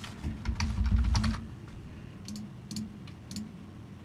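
Computer keyboard typing: a handful of scattered keystrokes, with a muffled low rumble about a second in.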